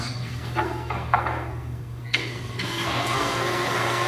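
MBM Aerocut G2 finisher humming steadily, with a few brief rustles of the paper sheet being handled; a little past two seconds in its air feed comes on with a sudden, steady rushing whir that keeps running.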